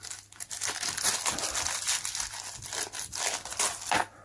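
Small clear plastic bag being handled, crinkling irregularly, with one sharp click about four seconds in.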